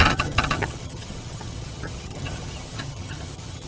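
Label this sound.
fishing gear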